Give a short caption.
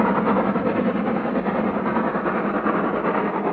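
Steam locomotive hauling a train away, its exhaust and the running of the train slowly fading as it draws off into the distance.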